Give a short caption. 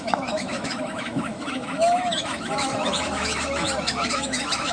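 A flock of birds chattering and chirping continuously, a dense mix of quick clicks and short calls.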